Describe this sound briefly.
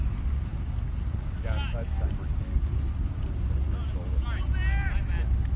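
Wind buffeting the microphone as a steady low rumble, with distant voices calling out now and then.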